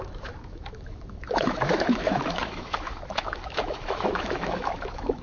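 Shallow pond water splashing and sloshing at a muddy bank as a released largemouth bass thrashes off. It comes as a run of irregular splashes starting about a second in.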